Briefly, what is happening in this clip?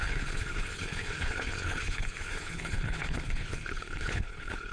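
Four-wheeler (ATV) engine running under way, its pitch rising and falling with the throttle, with a few sharp knocks and rattles from the machine over the ground.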